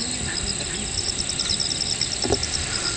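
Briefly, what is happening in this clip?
Insects chirping in the grass: a steady high-pitched hum with a fast, evenly pulsed chirping over it that comes in runs, stopping and starting.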